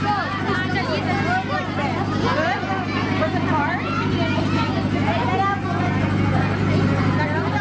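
Many schoolgirls' voices chattering and calling out over one another, with a steady low motor hum running underneath.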